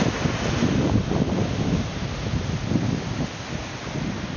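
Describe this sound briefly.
Ocean surf and wind on an open coast, with wind buffeting the microphone.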